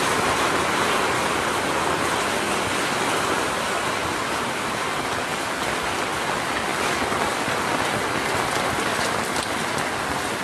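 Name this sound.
rain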